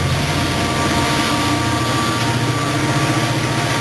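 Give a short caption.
Diesel train with a New Jersey Transit GEEP locomotive pulling away.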